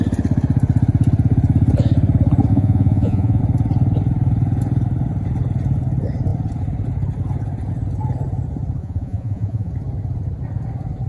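Motorcycle engine of a motorcycle-and-sidecar cart running and pulling away, loudest a second or two in and then fading steadily as it moves off.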